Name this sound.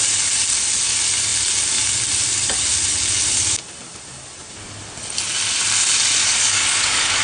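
frying pan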